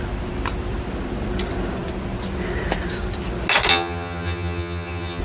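Small metal clicks and ticks of jewelry pliers working an earring's jump ring and hook, with one sharp, louder clack and a quick second one about three and a half seconds in.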